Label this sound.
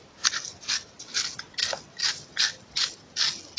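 salt shaker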